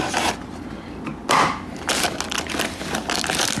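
Foil booster packs and cardboard rustling and crinkling as they are handled and pulled from a box, with one sharp snap about one and a half seconds in.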